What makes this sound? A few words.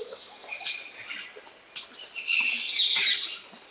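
birds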